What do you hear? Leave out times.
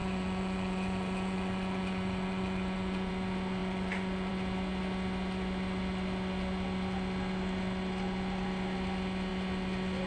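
Steady electrical hum, with a few faint clicks and taps over it.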